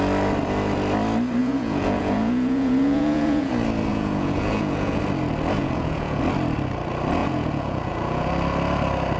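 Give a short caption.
Honda 450 dirt bike's single-cylinder four-stroke engine heard from on board while riding. Its pitch repeatedly rises and falls as the throttle is opened and closed.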